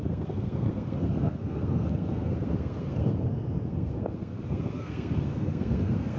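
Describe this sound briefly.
Steady low rumble of riding along a road, the vehicle's engine and road noise heard from on board, with motorbikes close by.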